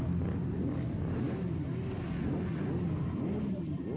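A crowd of street motorcycles idling and revving, many throttles blipped at once so that overlapping engine notes keep rising and falling in pitch over a steady low rumble.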